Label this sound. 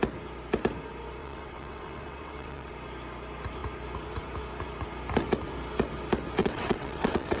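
fireworks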